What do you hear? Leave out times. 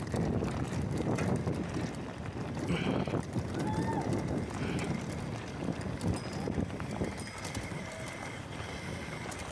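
Mountain bike rattling and clattering down a rough dirt trail, its tyres rolling over dirt, roots and loose stones, with wind buffeting the camera microphone.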